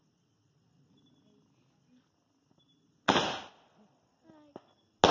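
Fireworks going off: a sudden loud bang about three seconds in that fades within half a second, a few faint crackles, then another loud bang just before the end.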